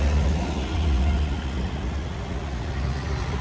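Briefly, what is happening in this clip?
Motor vehicles passing on the road with engines running steadily.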